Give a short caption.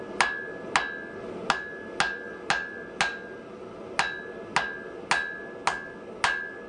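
Hand hammer striking a red-hot block of wrought iron on an anvil, each blow ringing out briefly from the anvil.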